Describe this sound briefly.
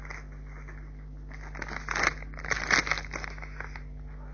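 Foil snack bag of puffs crinkling in short bursts as it is handled, over a steady low hum.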